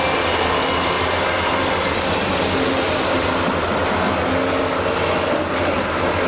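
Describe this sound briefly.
Volvo EC480D L crawler excavator's diesel engine and hydraulics running steadily under load through a dig, swing and dump cycle, with a held hum whose pitch comes and goes as the hydraulics work.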